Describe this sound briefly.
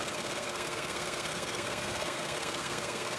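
Multi-needle embroidery machine stitching, running steadily.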